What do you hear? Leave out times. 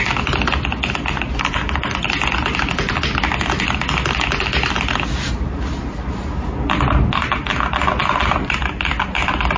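Typing on a KBD67 Lite R3 mechanical keyboard with lubed and filmed Gateron Ink Black V2 linear switches on a polycarbonate plate.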